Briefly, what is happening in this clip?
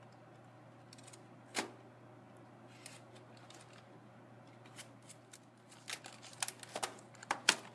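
A toy blaster's cardboard box and its packaging being handled and opened, with scissors in play: scattered sharp clicks and scrapes.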